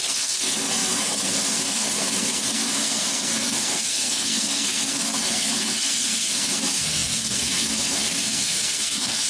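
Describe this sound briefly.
Kitchen sink faucet running steadily, a thin stream of water splashing into the basin and over a small hand held in it.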